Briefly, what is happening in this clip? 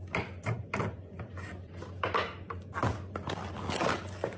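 Irregular clicks, taps and light knocks of packaged snacks, drink bottles and eggs being set into clear plastic organizer bins and trays, coming in busy clusters with quieter gaps.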